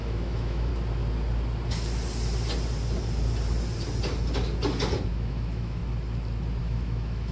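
Hankyu train's double sliding doors closing: a hiss of compressed air from the door engine for about three seconds, with several knocks as the door leaves slide shut and meet. Under it runs the steady low hum of the stopped train.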